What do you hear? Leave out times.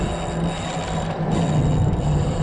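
Daiwa BG spinning reel being cranked steadily, its gears whirring as line is wound back in.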